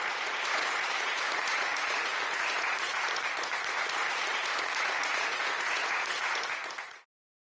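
Audience applauding: a steady mass of handclaps that cuts off abruptly about seven seconds in.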